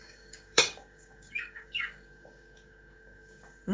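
Pet budgerigar giving a few short, falling chirps around the middle. Just before them comes one sharp clink of a fork on a plate.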